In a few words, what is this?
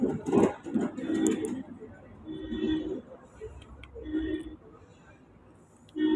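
plastic film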